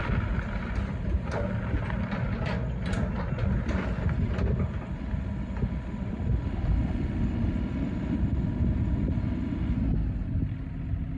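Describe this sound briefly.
Takeuchi TB225 mini excavator working: its diesel engine runs steadily while it tracks, slews and raises its boom and arm.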